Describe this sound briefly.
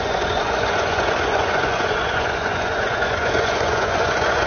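Electric motor and gearbox of an MN128 RC crawler whining steadily under load as its tyres churn through mud and shallow water.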